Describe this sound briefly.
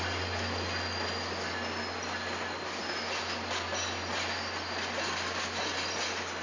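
Stainless-steel passenger cars of a long train rolling slowly past, steel wheels clicking over rail joints and switches with intermittent high-pitched flange squeal.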